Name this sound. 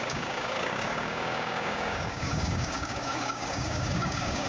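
tractor engine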